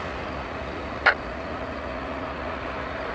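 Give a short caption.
Steady jet-aircraft noise across an airport apron as an Airbus A320 is pushed back by its tug.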